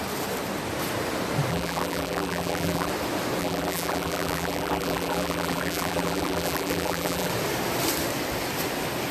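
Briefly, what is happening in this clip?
Mountain stream rushing steadily over rocks and small cascades.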